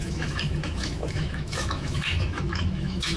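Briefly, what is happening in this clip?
Close-miked eating sounds of a person eating with her fingers: wet chewing, lip smacks and mouth clicks scattered throughout. There are a couple of low thumps.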